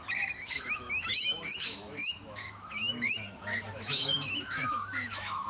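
Rainbow lorikeets chattering: many short, shrill screeching calls in quick succession.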